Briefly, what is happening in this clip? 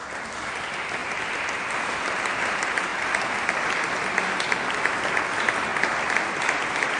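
Audience applauding.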